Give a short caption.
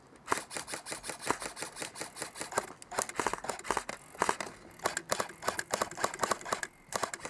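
Airsoft guns firing: a few separate shots.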